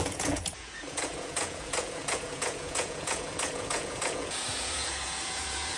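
Industrial sewing machine stitching slowly through a padded car-seat cover, clicking about three times a second with each stitch. The stitching stops about four seconds in, leaving a steady hum.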